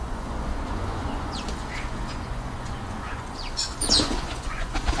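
Eurasian magpie flapping its wings in a short flurry of rapid strokes from about two-thirds of the way in, among a few short high bird chirps.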